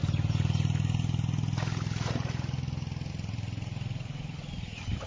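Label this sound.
engine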